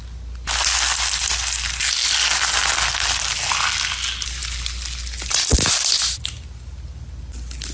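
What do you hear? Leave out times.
Slime being squeezed and pressed by fingers.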